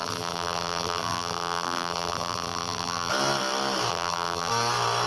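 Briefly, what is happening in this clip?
Top-handle chainsaw running at high revs, its pitch wavering as it cuts.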